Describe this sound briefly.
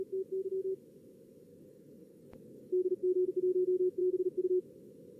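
Morse code (CW) at about 38 words per minute, keyed in short exchanges that switch between two pitches, over a narrow band of receiver hiss. These are simulated contest callers and exchanges from a logging program's practice mode, worked on two radios in alternation.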